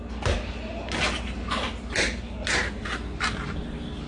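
Sharp clicks and soft taps from cutting raw chicken: a knife knocking on a plastic cutting board and pieces dropped into a plastic bowl. Two louder clicks come about half a second and about two seconds in, with several softer taps between and after.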